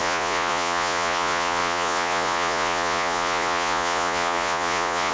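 Audience applauding, loud and steady.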